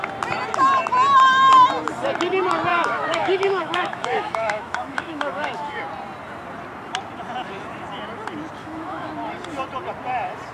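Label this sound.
referee whistle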